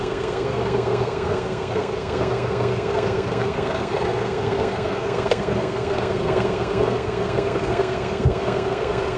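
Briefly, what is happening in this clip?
John Deere crawler loader's engine idling steadily.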